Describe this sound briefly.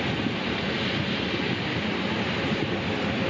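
Steady rain falling on a wooden balcony deck and glass railing panels.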